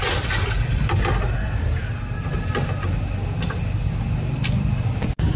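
Insects droning in two steady high tones over a low rumble, with a few sharp cracks or knocks. The drone cuts off suddenly about four and a half seconds in.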